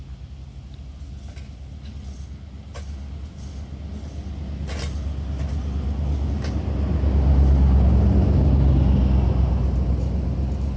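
A road vehicle driving past: a low engine rumble that swells to its loudest about seven and a half seconds in, then fades away.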